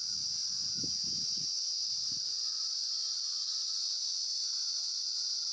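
Insects buzzing in the trees: a loud, steady high-pitched drone that starts abruptly just after the beginning. A few low thuds come between about a half and two and a half seconds in.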